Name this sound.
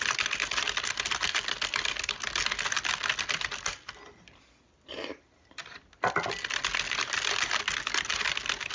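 keyboard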